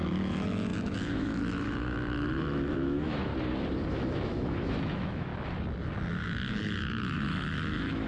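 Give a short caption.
Racing motorcycle engines running hard, the engine note rising and falling with throttle and gear changes.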